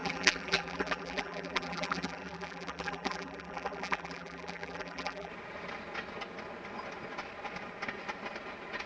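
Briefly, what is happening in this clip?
British Rail first-generation diesel multiple unit passing close by through a junction, its wheels clicking over rail joints and pointwork.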